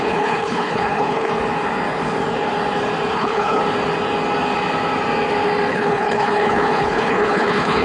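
Model trains running on a large layout: a steady whirring hum with a few held tones.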